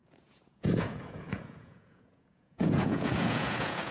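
5-inch aerial firework shells going off. A sharp bang comes about a second in and fades, with a small pop after it. A second loud bang near three seconds in runs straight into dense crackling from crackle stars.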